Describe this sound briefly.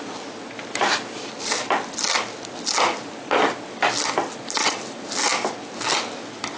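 Kitchen knife chopping fresh dill on a wooden cutting board.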